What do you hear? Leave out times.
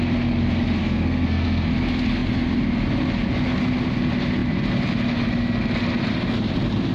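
Inside a vehicle driving through heavy rain: a steady engine drone over an even hiss of rain on the windscreen and tyres on the wet road.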